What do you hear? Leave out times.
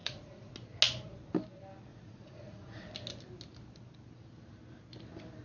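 Plastic Lego bricks clicking and clattering as they are handled and picked through, in scattered sharp clicks.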